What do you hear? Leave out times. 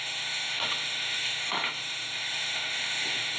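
Soundtrack of a film excerpt played over a hall's speakers during a wordless stretch.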